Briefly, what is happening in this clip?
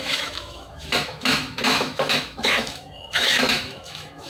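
A cooking utensil scraping and knocking against a white-coated nonstick pan as boiled potatoes are stirred and mashed into fried spices. The strokes come irregularly, in short runs with brief pauses.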